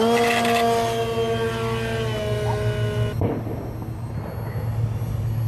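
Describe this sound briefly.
Electric motor and propeller of a radio-controlled foam triplane.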